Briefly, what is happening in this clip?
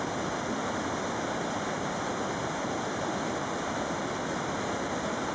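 Mountain cascade of white water rushing steeply down over boulders: a loud, steady roar of water.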